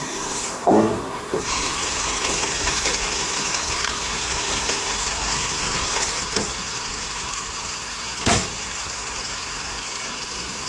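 Car doors being shut on an estate car: two loud thumps, about half a second in and about eight seconds in, with lighter knocks and clunks between them, over steady outdoor background noise.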